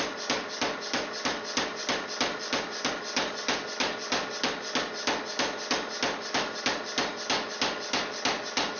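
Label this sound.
power hammer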